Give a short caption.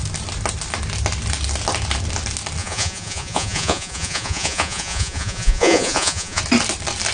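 Pork and fried rice frying in a pan: a light sizzle with scattered crackles and the clicks and scrapes of a utensil, over a low steady hum.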